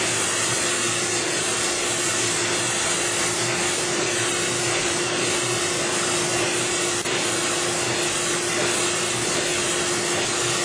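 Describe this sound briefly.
Steady whirring machine noise of a running dry offset cup and pail printing machine, with a steady hum and a strong high hiss.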